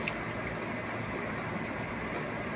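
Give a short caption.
People chewing and biting banana, with a few faint sharp clicks over a steady background hiss.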